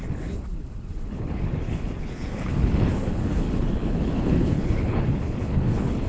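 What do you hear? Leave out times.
Wind rushing over the camera microphone in flight on a tandem paraglider: a loud, low, gusting rumble that swells and dips.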